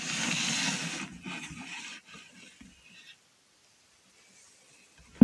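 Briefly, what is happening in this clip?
Handling noise from a camera on a selfie stick being gripped and moved: rubbing, scraping and small knocks on the microphone.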